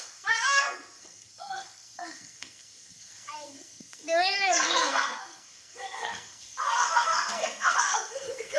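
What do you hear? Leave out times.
Children's voices: high-pitched shouts and cries in short bursts, with nothing said clearly.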